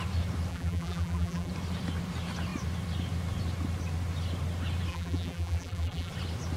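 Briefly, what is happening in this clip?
Horses galloping over soft ploughed ground, their hoofbeats faint under a steady low rumble, with many short high chirps throughout.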